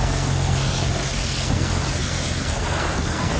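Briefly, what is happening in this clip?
Steady road traffic noise.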